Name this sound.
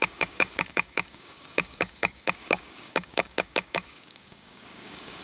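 hammer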